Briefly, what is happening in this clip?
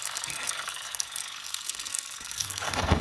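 Toy pop-pop (putt-putt) steam boat running on the water, its wick-heated boiler giving a rapid, even rattling tick.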